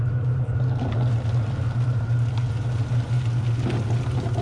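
Chopped potatoes sliding out of a plastic cooler and splashing into a pot of hot stew liquid, over a steady low hum.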